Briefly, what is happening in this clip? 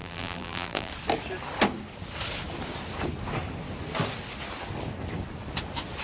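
Steady low rumble of wind buffeting the microphone on a boat at sea, with scattered short knocks and rustles of handling on deck.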